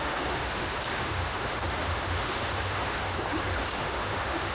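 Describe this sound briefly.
Shallow river running over rocks, a steady rush of water, with a few short sharp clicks scattered through it.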